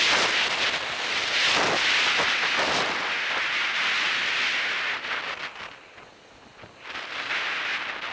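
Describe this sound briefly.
Wind rushing over a ski helmet camera's microphone, with skis hissing and scraping over a groomed piste during a downhill run.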